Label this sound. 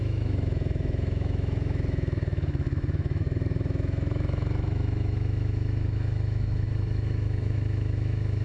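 motorcycle engine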